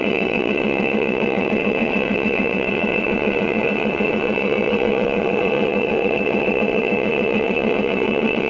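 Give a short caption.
Lionel O-gauge model freight train running past on three-rail track.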